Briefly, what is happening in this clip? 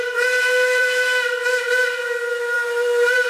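Steam locomotive whistle blowing three long steady blasts.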